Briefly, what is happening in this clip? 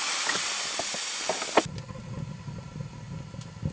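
Water poured from a collapsible plastic water container into an aluminium kettle.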